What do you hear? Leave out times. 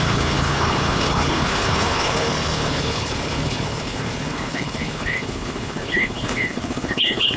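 Caged lovebirds chirping.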